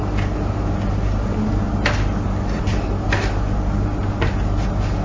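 Hands kneading rice-flour dough on a steel plate: a few short clicks and knocks, about four, the loudest about one and a half seconds in, over a steady low hum.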